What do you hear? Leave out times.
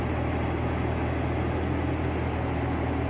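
SANY truck crane's diesel engine running steadily, a low, even drone that holds the same pitch and level throughout.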